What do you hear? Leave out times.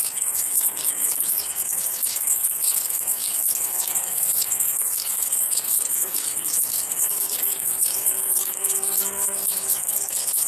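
Insects chirring steadily in a dense, very high-pitched chorus with frequent sharp pulses.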